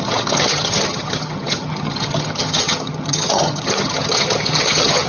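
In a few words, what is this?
plastic bag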